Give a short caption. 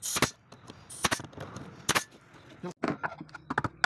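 Hammer tapping pine pieces into place.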